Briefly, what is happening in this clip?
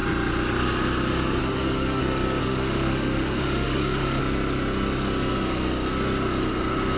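Yamaha Grizzly ATV engine running steadily while riding.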